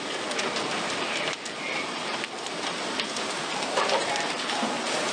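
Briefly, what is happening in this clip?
A fully involved apartment building fire burning with a steady crackling hiss, broken by occasional sharp cracks and pops.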